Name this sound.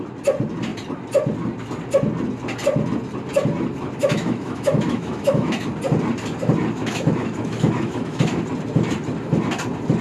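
diesel engine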